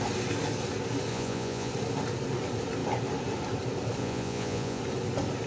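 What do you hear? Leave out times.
A steady low hum under a wooden spatula stirring and scraping in a wok of thick sauce.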